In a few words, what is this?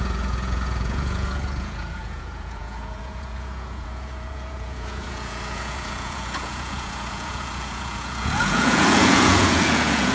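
forklift engine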